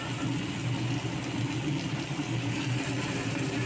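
Steady mechanical hum with an even hiss over it, unchanging throughout.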